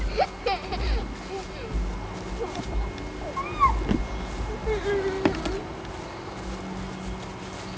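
Young children's distant shouts, calls and squeals as they play, over the steady background rumble and hiss of an old camcorder recording.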